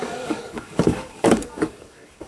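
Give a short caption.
Plastic retaining clips of an Acer Aspire Z3-605 all-in-one's back cover snapping loose as a plastic pry tool works along the case seam: scattered sharp clicks and knocks.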